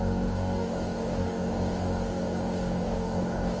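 Small two-stroke portable generator engine running steadily, overloaded beyond its rated maximum, which drags its speed and output voltage down.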